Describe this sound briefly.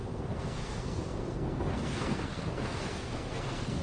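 A Stabicraft 2050 aluminium boat running at cruising speed through choppy water: a steady outboard engine drone under heavy wind on the microphone, with the hull slapping into the waves and spray hitting again and again.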